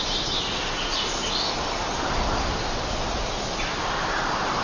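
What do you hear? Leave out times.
Outdoor ambience: birds chirping and calling over a steady background hiss.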